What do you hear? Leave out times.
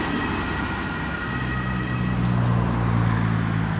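Emergency vehicles in town traffic.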